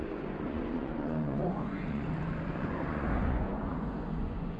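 A road vehicle passing close by, rising to its loudest a little past the middle and then fading, over a steady rushing noise.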